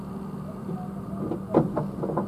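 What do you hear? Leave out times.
Steady low hum while fuel is pumped into the car.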